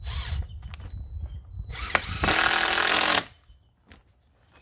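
Cordless drill driving screws through a wooden strip into the cold frame: a few short bursts of the motor, then one longer, louder run of about a second that stops about three and a half seconds in.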